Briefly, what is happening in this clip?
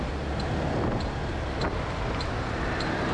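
Motor scooter engine running while riding at city speed, over a steady rush of noise.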